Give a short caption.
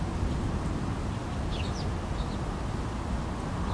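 A steady low rumble with short, high bird chirps scattered through it.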